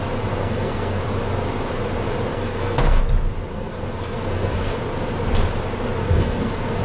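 A single loud knock about three seconds in, over a steady low hum.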